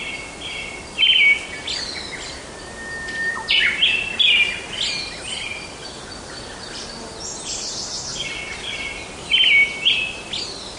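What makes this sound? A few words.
bird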